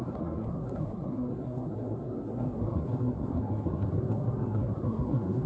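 Steady road and engine noise inside the cabin of a Mazda Biante (2.0-litre SkyActiv petrol engine with a 6-speed automatic) cruising on a city road. It grows slightly louder in the second half.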